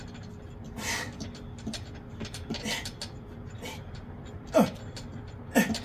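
A man breathing hard through a set of dips, then grunting with strain on each rep: three short grunts that drop in pitch, about a second apart, in the second half.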